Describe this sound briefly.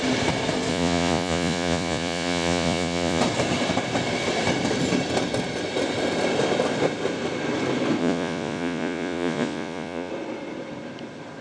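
E464 electric locomotive pulling a regional passenger train out of a station and gathering speed.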